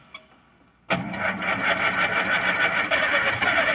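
Zetor Super 50 tractor's four-cylinder diesel engine on a cold start after winter: quiet at first, then about a second in it comes in suddenly loud and runs steadily, smoking from the exhaust.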